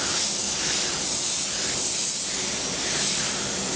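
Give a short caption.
Gravity-feed paint spray gun with a 1.6 mm setup spraying coats of high-build surfacer onto a car panel: a steady hiss of compressed air and atomised paint that swells and eases with each pass.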